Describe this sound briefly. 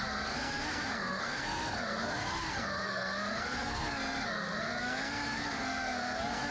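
GEPRC CineLog 35 cinewhoop FPV drone's motors and propellers whining loudly.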